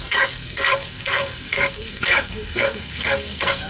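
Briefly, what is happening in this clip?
Diced meat sizzling in a cast-iron skillet on a portable gas stove.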